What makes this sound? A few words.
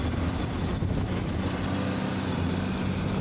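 tractor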